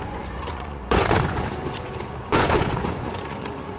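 Aerial firework shells bursting: three sharp booms about a second and a half apart, each followed by a spray of crackling.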